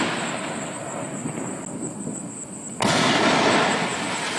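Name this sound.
firework shells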